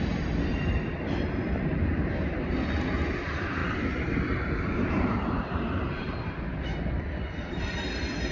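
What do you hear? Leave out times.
CSX intermodal freight train rolling by, a steady rumble of wheels on the rails with a few faint high tones above it.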